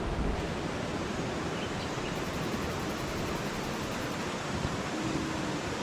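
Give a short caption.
Steady rushing outdoor noise, with a few faint short high chirps.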